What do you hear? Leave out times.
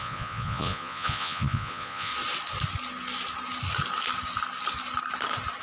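Hand-handling of office chair parts: the metal seat tilt mechanism set onto the seat cushion and small steel bolts and washers clinking as they are picked through. Scattered light clicks and knocks, over a faint steady hum.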